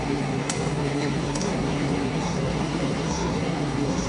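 Steady machine hum, like a fan running, with a few light clicks in the first two seconds.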